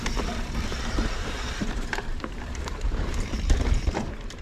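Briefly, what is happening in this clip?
Transition Spur mountain bike rolling along a dirt singletrack: a steady low rumble of tyres and wind, with frequent short clicks and rattles from the chain and frame over small bumps.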